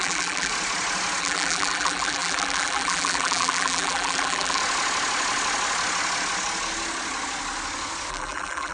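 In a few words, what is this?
diesel engine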